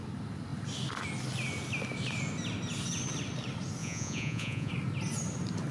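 A bird calling faintly: a quick series of high notes, each sliding downward, about four a second, starting about half a second in and stopping shortly before the end.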